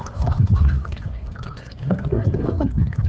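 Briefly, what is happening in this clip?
Engine oil dripping and trickling at the oil filter of a 2017 Ford F-250 Super Duty 6.2L as the spin-on filter is taken off and the oil drains out.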